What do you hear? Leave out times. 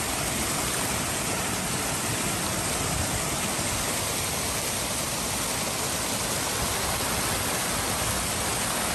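Fast-flowing water rushing and splashing over rocks, a small cascade pouring down: a steady, even rush that does not change.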